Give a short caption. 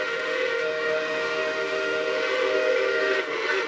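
Steam locomotive's chime whistle blowing two long blasts of several notes at once.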